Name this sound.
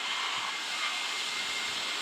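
air blower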